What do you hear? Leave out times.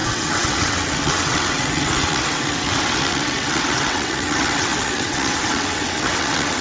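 Steady city street noise: a continuous traffic and engine rumble.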